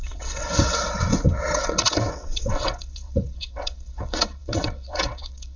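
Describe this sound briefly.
Handling noise from a pair of plastic Bluetooth headphones: the headband and earcups rubbing, scraping and clicking as they are turned over in the hands.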